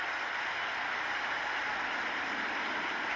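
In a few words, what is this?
crowd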